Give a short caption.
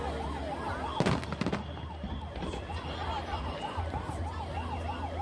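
A 119 ambulance siren sounds continuously in a fast warble. A few sharp bangs from fireworks bursts break in.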